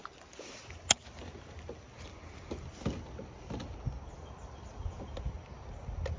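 A baitcasting reel being cranked to retrieve a lure: scattered small clicks and soft knocks from the reel and hands, one sharper click about a second in, over a low steady rumble.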